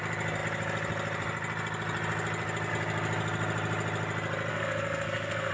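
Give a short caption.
Detroit Diesel two-stroke diesel engine, freshly repaired, running steadily at a constant speed.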